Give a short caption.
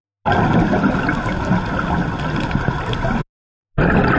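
Muffled underwater ambience picked up through a camera's waterproof housing: a steady hiss and gurgle with a few sharp clicks.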